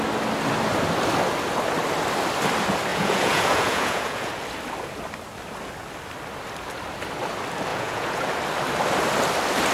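Sea surf: waves washing in and drawing back. They swell about three and a half seconds in, ebb, then swell again near the end.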